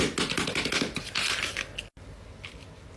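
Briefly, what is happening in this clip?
Fidget toys (a pop-it and squishy stress balls) being tapped and handled.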